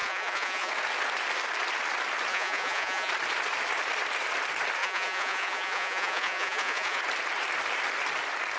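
A theatre audience applauding steadily, many hands clapping together.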